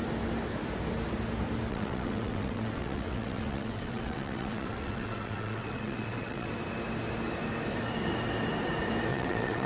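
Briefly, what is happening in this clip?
New York City subway train running through a station.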